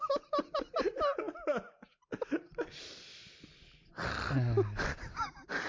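Several men laughing and giggling, with a breathy hiss into the microphone about two and a half seconds in that lasts about a second.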